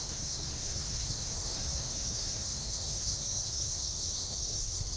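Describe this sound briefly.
Outdoor ambience: wind rumbling on the microphone under a steady high-pitched hiss.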